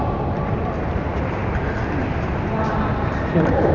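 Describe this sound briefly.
Indoor badminton hall between points: a steady low murmur of crowd and hall noise with scattered voices.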